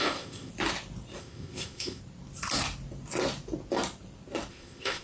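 A person chewing a crunchy raw vegetable: faint, irregular crunches and mouth clicks, the loudest about two and a half seconds in.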